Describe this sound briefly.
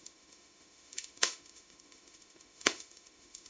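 Fireplace fire crackling: scattered small snaps over a faint low rustle.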